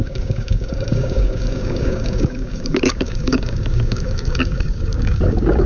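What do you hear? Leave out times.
Underwater ambience picked up by a diver's camera during a spearfishing dive: a steady low rumble of moving water with many scattered small clicks and crackles.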